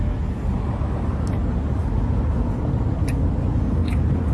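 Steady low rumble of motor-vehicle noise, with about three faint, brief clicks.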